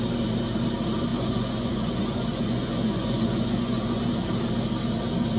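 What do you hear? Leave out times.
Breaded green tomato slices frying in a skillet of hot oil, a steady sizzle over a constant low hum.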